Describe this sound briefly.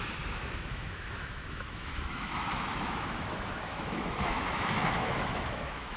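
Small waves breaking and washing up a pebbly beach.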